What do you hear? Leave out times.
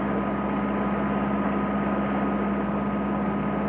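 Sailboat's inboard diesel engine running steadily under way, a constant low drone.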